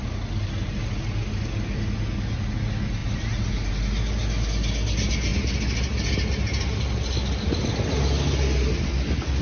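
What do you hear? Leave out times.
Engines of classic cars cruising slowly past, a loud, steady low rumble that shifts as different cars go by.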